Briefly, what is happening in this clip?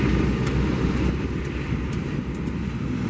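Boeing 747-400 freighter's four jet engines rumbling on final approach.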